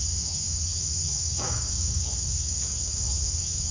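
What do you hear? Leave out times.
Steady high-pitched drone of insects, unbroken throughout, over a low background rumble.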